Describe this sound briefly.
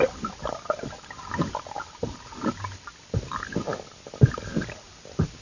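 Muffled underwater sound picked up by a camera in the water: faint, irregular knocks and clicks with low rumbling, the kind made by water moving around the camera and by the diver's own movements.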